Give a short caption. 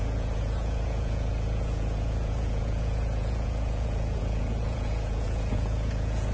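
Steady low mechanical hum, even throughout with no distinct events.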